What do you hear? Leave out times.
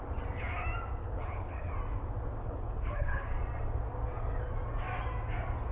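Hounds baying, with several calls repeating irregularly and overlapping, as dogs do when running a rabbit's trail. A steady low rumble lies underneath.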